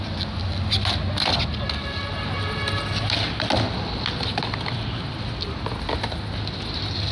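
Skateboard rolling on smooth stone pavement, with sharp clacks of the tail popping and the board landing, loudest a little before one and a half seconds in and again around three and a half seconds in, where a frontside pop shove-it is done. A few lighter board knocks follow.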